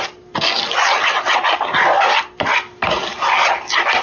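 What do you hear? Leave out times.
A metal spoon stirring and scraping thick spice paste around a plastic bowl.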